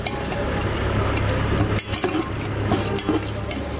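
Cashews and raisins frying in ghee in a large metal pot, sizzling, while a flat metal spatula stirs them with scattered scrapes and knocks against the pot. A low steady hum runs underneath.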